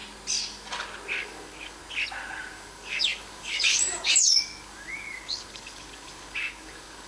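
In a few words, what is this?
starling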